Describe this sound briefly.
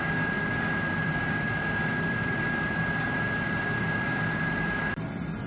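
DMG Mori CNC machining centre milling a stainless-steel part under flood coolant.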